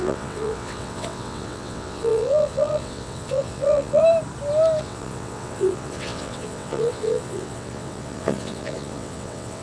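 A bird calling in a run of short, low notes that each rise and fall, a quick series of about a dozen starting about two seconds in and a few more later, over a steady outdoor background hum.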